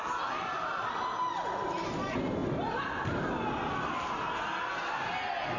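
Pro wrestlers' bodies thudding onto the ring canvas a few times, under a continuous mix of shouting and yelling voices from the crowd and ringside.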